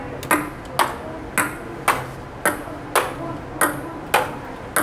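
A ping pong ball struck up off a plastic clipboard and bounced on a desktop in turn: an even run of sharp, light clicks about two a second, ten or so in all.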